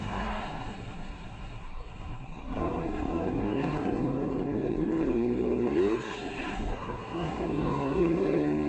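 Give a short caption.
Motocross dirt bike engine being ridden hard, its pitch climbing and dropping back again and again as the throttle is opened and closed, with a couple of brief let-offs.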